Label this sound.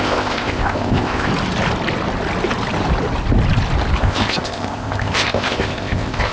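wind noise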